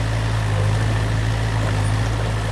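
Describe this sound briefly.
Mini excavator's diesel engine running steadily as the hydraulic boom moves, over water rushing through a breach in a beaver dam.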